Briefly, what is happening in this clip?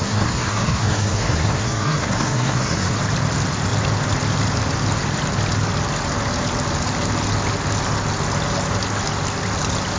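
Small garden-pond waterfall splashing steadily into the pond, with a low rumble underneath.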